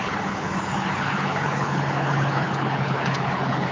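A motor vehicle engine running steadily with a low hum, its pitch stepping down slightly about a second in.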